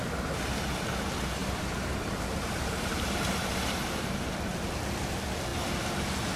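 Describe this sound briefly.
Steady low drone of a small general cargo ship's diesel engine passing by, over the wash of water and wind noise on the microphone.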